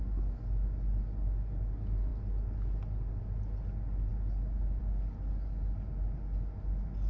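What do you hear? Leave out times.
Steady low machinery rumble with a faint, steady hum above it.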